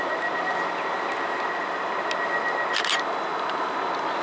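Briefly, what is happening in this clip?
Door warning beeps from a Stadler FLIRT train standing at the platform: spaced high beeps.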